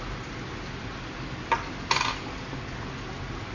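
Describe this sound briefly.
A few small, sharp metal clicks and clinks as a watch's steel case back is lifted off and the watch and back are handled.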